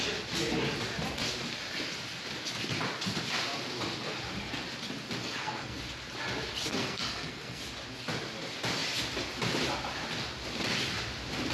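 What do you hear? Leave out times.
Boxing-glove punches landing with irregular slaps and thuds as several pairs spar at once, mixed with foot shuffles on the mats and indistinct voices in a small room.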